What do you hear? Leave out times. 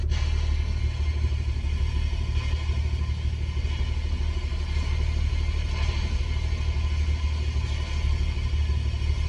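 Boat engine running steadily with a constant low rumble, under a hiss of wind and rushing water that swells now and then.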